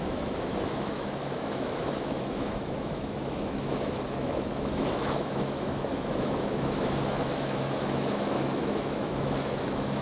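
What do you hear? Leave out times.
Motorboat engines running hard through rough inlet water, a steady low drone under the rush of breaking waves and spray, with wind buffeting the microphone.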